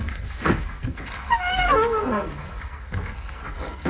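A single wavering cry that slides steeply down in pitch over about a second, partway through.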